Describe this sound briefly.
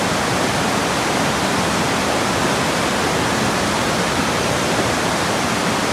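Steady rushing of a gorge river's water, an even unbroken hiss.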